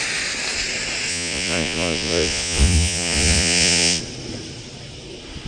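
Steady high hiss from a green smoke grenade as it is lit and begins pouring smoke, cutting off suddenly about three and a half seconds in.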